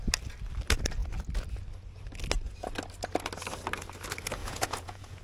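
Irregular clicks and knocks of a just-hooked fish being landed and handled at a kayak, thickest in the middle, over a low steady rumble.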